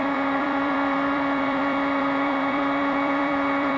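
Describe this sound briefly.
Handheld electric heat gun running steadily, its fan and motor giving a constant whine, blowing hot air onto a sheet of plasticard to soften it for forming.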